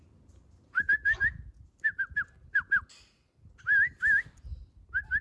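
A person whistling short, clear notes in five quick runs of two to four, to call a small parrot onto an outstretched hand.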